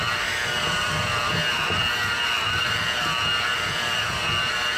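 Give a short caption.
A few handling clicks and knocks.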